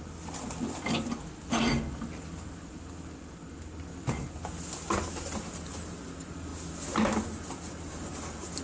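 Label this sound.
microwave oven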